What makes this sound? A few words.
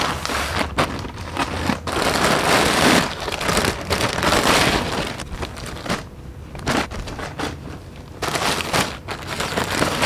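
plastic packaging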